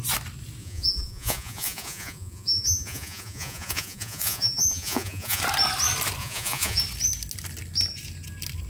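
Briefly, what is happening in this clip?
Kailan (Chinese kale) stems being snapped off by hand, with the leaves rustling: a run of short sharp cracks and rustles. A small bird chirps repeatedly in short high notes.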